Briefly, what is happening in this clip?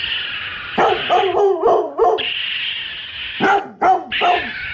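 Dog-like barking and whining, loud, in a string of segments that start and stop abruptly with short silent gaps between them.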